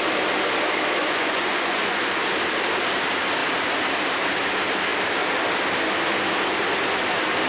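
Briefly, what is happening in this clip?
O-gauge three-rail model trains running on a layout: a steady rush of metal wheels rolling on the track.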